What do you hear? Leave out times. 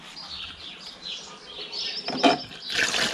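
Water pouring from a plastic jug through a makeshift glass funnel into the radiator filler of a UTB U445 tractor, filling the cooling system.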